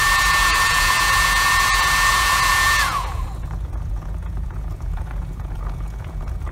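Handheld hair dryer running with a steady airy hiss and a high motor whine, switched off about two and a half seconds in, its whine falling away as the motor spins down. A fainter low hum carries on after it.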